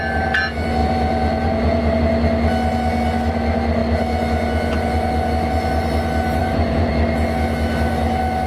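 EMD SD70ACe diesel locomotive Union Pacific 1996 running at low speed, with a steady engine rumble and a held whine. Its bell rings about twice a second and stops about half a second in.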